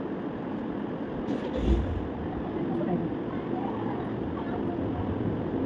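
Steady background noise with faint voices, and a low thump about one and a half seconds in as a ring light's metal tripod stand is handled.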